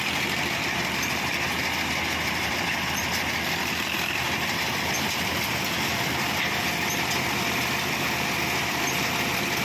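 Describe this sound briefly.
Tractor-mounted combine harvester on a John Deere 5310 running steadily while it cuts the crop: a steady diesel engine drone mixed with the noise of the moving header and threshing gear.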